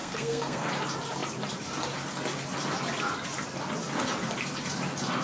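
Boerboel puppy lapping milk from a plastic bowl, a steady run of small wet laps and splashes.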